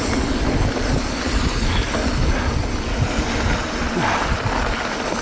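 Wind buffeting the microphone of a camera on a moving mountain bike, with the rumble of knobby tyres rolling over a dirt trail and a few short knocks and rattles from the bike over bumps.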